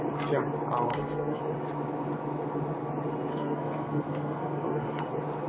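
Metal tweezers tapping on a copper lump, a few faint ticks and one sharper click near the end, over a steady low electrical hum from the furnace equipment.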